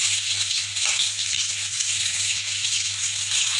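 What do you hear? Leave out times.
Paneer pakoras deep-frying in hot oil in a kadhai: a steady, crackling sizzle with a few sharper pops.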